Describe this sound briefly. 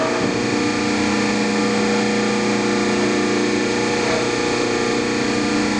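Hydraulic tube bender's electric motor and pump running with a steady hum.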